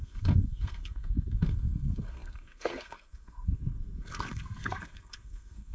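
A hooked serandang snakehead thrashing and splashing at the water's surface beside a small boat, with several sharp splashes, a cluster of them between about four and five seconds in, over a low rumble.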